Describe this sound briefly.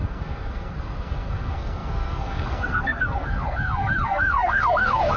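Emergency siren in yelp mode.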